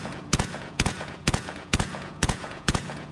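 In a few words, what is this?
shotgun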